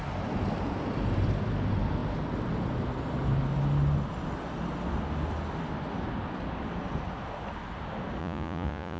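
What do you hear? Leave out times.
Light road traffic on a city street: car engines and tyres going past.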